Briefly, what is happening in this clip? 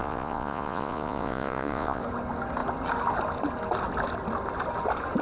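River water lapping and splashing.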